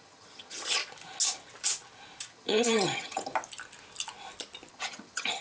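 Close-up wet eating noises from a person eating saucy pig feet by hand: sharp lip smacks and sticky mouth clicks, with a short hummed "mm" about three seconds in.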